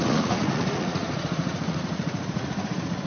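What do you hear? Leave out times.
Go-kart engines running.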